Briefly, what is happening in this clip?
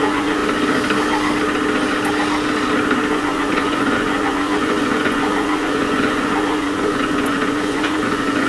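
Electric potter's wheel running with a steady motor hum while wet clay is shaped on it.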